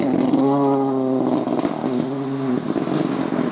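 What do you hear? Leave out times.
Rally car engines at full effort as two cars pass one after the other, each engine rising in pitch and dropping sharply again and again through quick gear changes.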